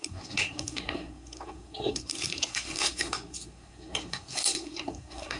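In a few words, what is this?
snack wrapper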